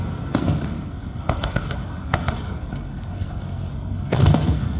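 Fireworks going off: irregular sharp bangs, a few seconds apart at first, then several in quick succession near the end.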